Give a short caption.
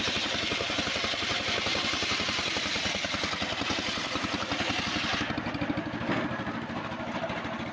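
Homemade engine-driven circular sawmill ripping an old trembesi (rain tree) log. The engine runs steadily throughout.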